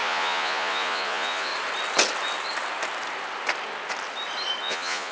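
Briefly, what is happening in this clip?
Road noise of a vehicle that has just passed on a wet, slushy street, fading away steadily.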